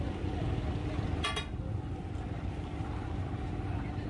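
Steady street-traffic rumble with a low hum. A brief high ring cuts through it about one and a half seconds in.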